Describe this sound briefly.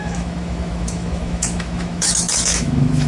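Plastic airsoft BBs pushed from a loading stick into an M4 rifle magazine: a few sharp clicks.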